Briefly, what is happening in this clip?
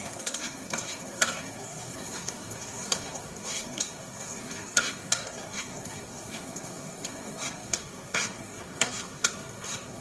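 Minced garlic sizzling in hot oil in a steel wok while a metal spatula stirs it, scraping and clicking sharply against the pan at irregular moments.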